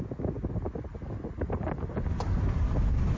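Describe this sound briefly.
Outdoor wind buffeting the microphone: a low rumble that swells and falls in gusts, quiet overall.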